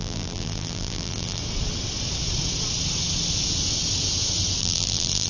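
Insect chorus: a steady high buzzing drone that grows louder about two seconds in and then holds.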